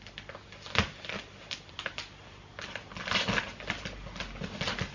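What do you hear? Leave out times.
Clear plastic wrapping on a rolled, vacuum-packed mattress topper crinkling and snapping as it is cut and pulled open by hand with a small cutter.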